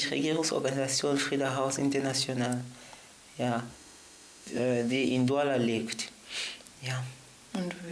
FUgE, Hamm, Germany - Marie-Claire interviews Bristol...
Marie Claire NIYOYITA, from “Zugvögel” Rwanda, interviews Bristol TEDJIODA, from Friedahouse International Cameroon during a workshop with radio continental drift. Both of them belong to the first group of young volunteers from the Global South hosted in Germany as guests of local NGOs. The “Reverse” Programme was initiated by Engagement Global together with a network of local sister-organisations, an effort to bring the “North-South-Dialogue” to local people and their organisations on the ground.
The complete playlists is archived here: